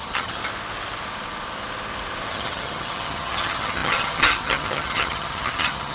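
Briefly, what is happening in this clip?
Excavator-mounted hydraulic breaker hammering rock in short bursts, the blows clattering on the stone, over the excavator's steady diesel engine running.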